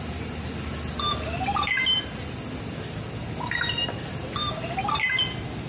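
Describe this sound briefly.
Rufous treepies calling.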